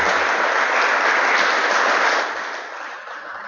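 Audience applauding, the clapping fading away over the second half.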